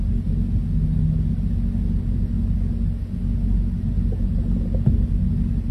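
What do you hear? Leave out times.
Steady low rumble with a few sharp clicks.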